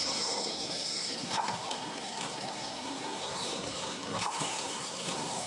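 Automatic sunshade-net edging sewing machine running steadily, its sewing head stitching along the net's edge, with a few sharp clacks.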